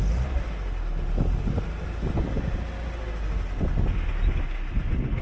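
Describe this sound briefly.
Lada Niva's four-cylinder petrol engine running at low revs as the car rolls slowly over a rough, snowy dirt track. The engine note rises and falls a little, and the wheels make scattered knocks and rustles over the uneven ground.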